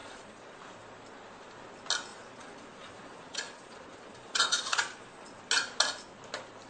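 A hand mixing marinated prawns on a stainless steel plate: scattered short clinks and taps against the metal, most of them in a cluster about four and a half to six and a half seconds in.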